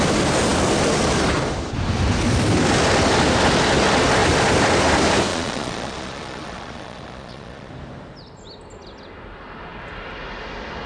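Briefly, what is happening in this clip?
Shinkansen bullet trains, among them the E956 ALFA-X test train, passing at high speed in several separate passes. Each is a loud rushing roar of air and wheels that swells and fades.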